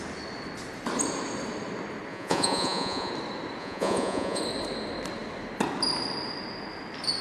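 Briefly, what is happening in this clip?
Tennis rally in a large, echoing indoor sports hall.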